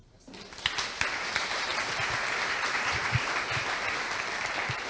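Audience applauding, the clapping starting about a second in after a brief quiet and holding steady, easing slightly near the end.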